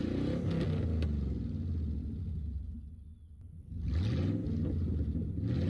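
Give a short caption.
1999 Chevrolet 1500's 5.7-litre V8 running through open true-dual exhaust with the mufflers cut off. It first pulls away hard.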